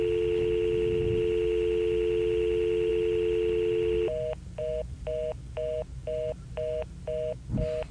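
Telephone line tones after the caller hangs up. A steady dial tone sounds first, then about four seconds in it switches to a fast busy signal, short beeps about twice a second, that stop near the end.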